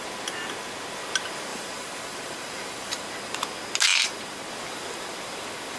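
A few faint ticks of a metal stylus being handled, then about four seconds in a short cluster of sharp metal clicks as the SMART CAP stylus cap is fitted onto the end of a metal pen.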